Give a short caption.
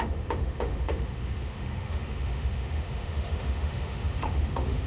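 Heavy cleaver chopping meat on a thick round wooden chopping block.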